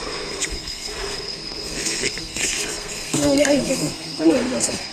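Steady high-pitched drone of insects chirring on the hillside, with a voice speaking a few words about halfway through.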